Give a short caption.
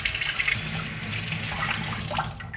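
A few knocks as apples are set down on a roll-up sink rack.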